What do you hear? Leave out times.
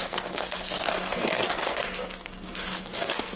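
Brown wrapping paper crinkling and rustling in the hands as a wrapped gun part is unwrapped, a dense run of irregular crackles.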